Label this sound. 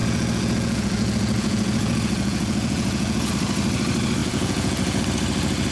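motorcycle engine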